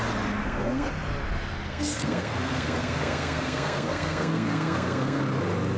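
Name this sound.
car engine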